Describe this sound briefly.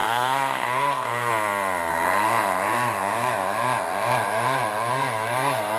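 Stihl two-stroke chainsaw cutting into a timber log at full throttle, its engine pitch rising and falling over and over as the chain bites and frees.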